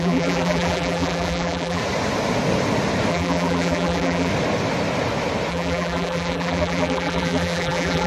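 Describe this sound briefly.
Small sea waves breaking and washing up on a sandy beach.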